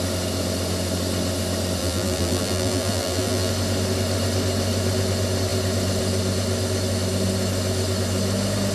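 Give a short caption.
Engine of the crane lifting a steel road roller, heard from inside its cab, running steadily.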